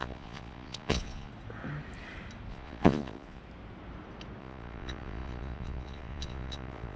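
Light clicks and one sharp metal clank about two and a half seconds in as a rusty steel corner bracket pulled from a rotted wooden garden box is handled, with a few faint ticks afterwards. A steady low rumble runs underneath.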